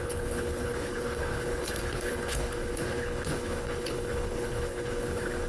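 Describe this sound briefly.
Lock pick and tension wrench working the pins of a mortise lock cylinder: scattered, irregular sharp metallic clicks and faint scraping, a few clicks louder than the rest, over a steady low hum.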